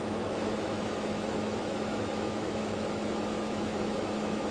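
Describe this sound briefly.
Weingaertner rotor lathe running steadily while machining a progressive cavity pump rotor.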